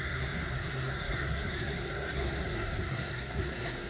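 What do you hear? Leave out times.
Kubota tractor's diesel engine running steadily under load as it pulls a tillage implement through dry ground.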